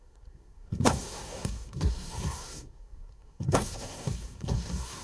Sound effects > Vehicles
Ford 115 T350 - Windscreen wiper (further back)
2025, Tascam, Single-mic-mono, FR-AV2, August, 115, Van, Old, 2003-model, Vehicle, 2003, T350, SM57, Ford, A2WS, Ford-Transit, Mono, France